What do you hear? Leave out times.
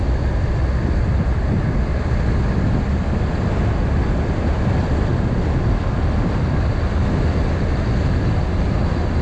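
Car driving steadily along a road: continuous low rumble of engine and tyres.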